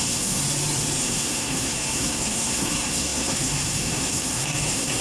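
Steady sizzling hiss of a wok of tomato-chilli sambal cooking on the stove, with water added, over a low steady hum.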